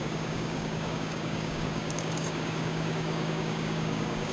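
Schwing P88 concrete pump's engine running steadily with an even hum, driving the hydraulics that stroke the pumping pistons. A few faint light clicks come about two seconds in.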